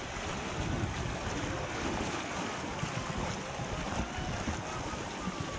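Turbulent water churning with broken ice slabs at the shore, a steady rushing. Wind buffets the microphone.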